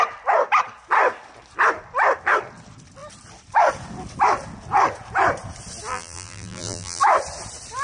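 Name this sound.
dog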